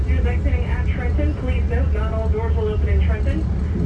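Steady low rumble of an Amtrak Keystone passenger train running at speed, heard from inside the coach, under a conductor's announcement over the public-address system.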